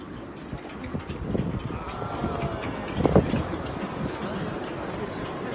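Spectators' voices murmuring at a football penalty shootout, with a single sharp thump about three seconds in as the loudest sound.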